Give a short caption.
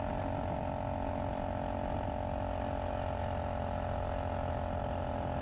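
Trailmaster MB200X minibike's Tillotson 225cc single-cylinder engine running under way at cruising speed.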